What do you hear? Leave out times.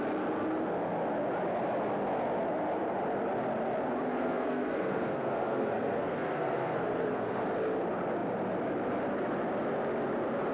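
Stock cars racing around a short oval, their engines running together in a loud, steady drone whose pitches waver up and down as the cars go round.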